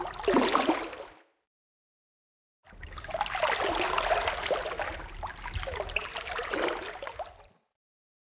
Slow Quiet Water Ripples (remix of 338345)
Quiet, slow, gentle ripples of water reminiscent of a very quiet pond or lake. Noise-free.